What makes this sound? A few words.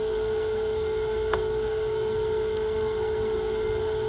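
egg incubator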